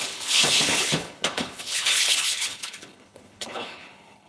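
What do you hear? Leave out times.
Metal baking trays of pepernoten slid into a stainless steel deck oven: two long scraping stretches.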